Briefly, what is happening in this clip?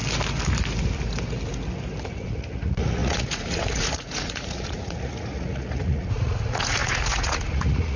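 A car tyre rolling over plastic cups and bottles packed with water beads, the plastic crackling and cracking and the beads squashing, in several separate bursts. A car engine's low hum runs underneath.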